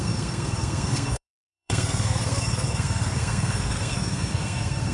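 Steady low rumble of outdoor background noise, with two faint steady high-pitched tones above it. The sound cuts out completely for about half a second near the middle, then resumes unchanged.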